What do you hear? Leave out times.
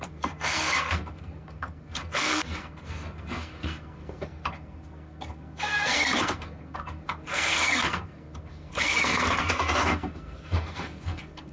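Cordless drill driving a homemade wooden scroll saw's crank mechanism. It hums steadily and speeds up in about ten short bursts, each with a rising and falling whine.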